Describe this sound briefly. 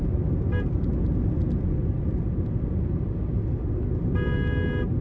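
Steady low rumble of road and engine noise heard from inside a moving car, with vehicle horns sounding over it.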